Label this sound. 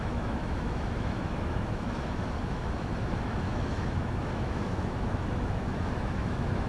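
ship engine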